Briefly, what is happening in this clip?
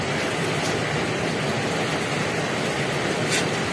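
Steady, even hiss of background noise, with a few faint clicks.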